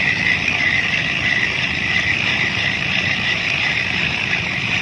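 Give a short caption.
Deukio 2000-series spinning reel being cranked in a steady retrieve, giving an even, high whirring.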